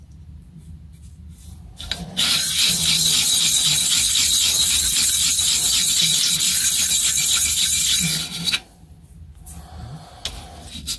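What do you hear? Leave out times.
Small brass retaining clip being rubbed by hand against an abrasive to deburr and ease its edges.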